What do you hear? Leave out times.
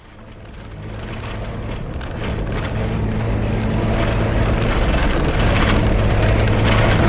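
Off-road 4x4's engine running under way over a rough dirt track, with road rumble and wind. The engine note steps down and up a few times.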